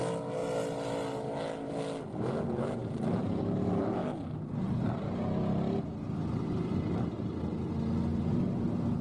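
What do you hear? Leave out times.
Big mud trucks' engines revving hard, the pitch climbing and falling.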